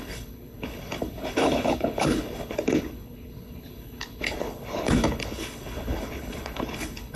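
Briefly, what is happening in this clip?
Cardboard shipping box being opened by hand: flaps pulled apart and tape tearing, with cardboard rustling and crinkling. Several sharp knocks and scrapes against the box.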